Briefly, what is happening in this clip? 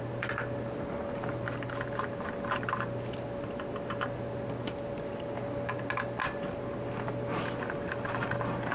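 Scattered light clicks and taps of a screwdriver and a multimeter's circuit board and plastic case being handled during disassembly, irregular and a few at a time.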